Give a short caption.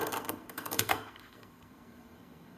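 Small neodymium magnetic balls clicking as strips of them are snapped together and stacked by hand.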